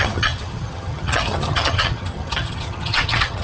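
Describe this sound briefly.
Metal clinking and rattling of hand tools and engine parts in a Suzuki Samurai's engine bay while the engine is being unbolted for removal.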